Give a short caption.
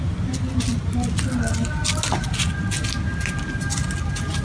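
Outdoor background.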